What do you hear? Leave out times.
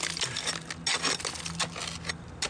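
A metal hand tool scraping and picking at loose mortar and grit on a stone step, in irregular short scratchy strokes and clicks as bits break away. This is the loose material being cleared from the joint before a stone is reset.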